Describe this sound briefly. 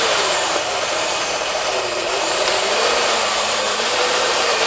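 Radio-controlled model wheel loader working in wet mud: its electric drive and hydraulic pump whine, the pitch rising and falling as it drives and works the bucket, with louder noisy stretches.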